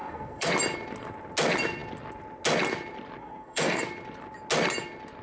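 AR-15 rifle chambered in .223 fired in steady semi-automatic single shots, six sharp reports about a second apart, each with a short echoing tail.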